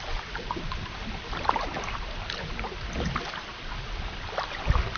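Kayak paddling: small splashes and drips of water from the paddle blades, with water lapping at the hull, and a soft low bump near the end.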